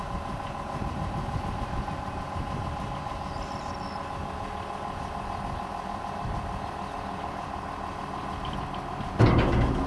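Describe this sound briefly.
Tractor engine running steadily with a steady high whine while the hydraulic rams lower the grain hopper's tipped bin.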